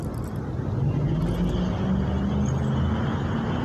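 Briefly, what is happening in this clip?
Low rumble of road traffic.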